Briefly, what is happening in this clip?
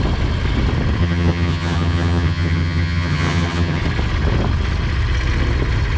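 Harley-Davidson Low Rider S V-twin running steadily under way on a dirt road, mixed with wind rumble on the microphone.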